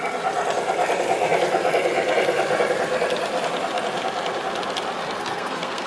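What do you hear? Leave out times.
Large-scale garden-railway model train, led by a model of a Harz narrow-gauge steam locomotive, running past on its track.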